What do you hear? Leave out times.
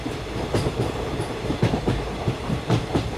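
Recorded train sounds played over a sound system.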